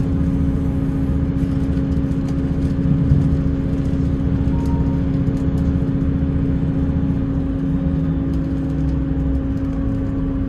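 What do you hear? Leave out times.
Class 158 diesel multiple unit under way, heard from inside the carriage: the underfloor diesel engine runs at a steady drone over the rumble of the wheels on the rails.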